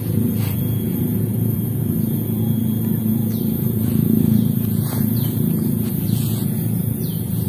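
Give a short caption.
Outdoor ambience while walking on grass.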